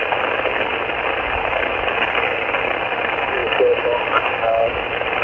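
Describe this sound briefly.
Static and hiss from an HF single-sideband aircraft channel, received on a handheld scanner.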